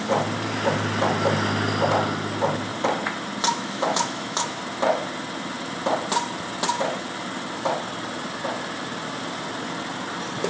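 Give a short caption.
Crane truck's engine running steadily, with a hammer driving nails into roof trusses.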